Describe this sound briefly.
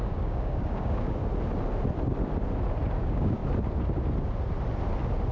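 Steady wind buffeting the microphone, with the wash of sea water underneath.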